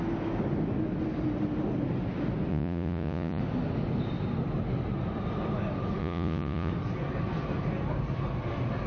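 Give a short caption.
Busy street ambience: people's voices mixed with road traffic.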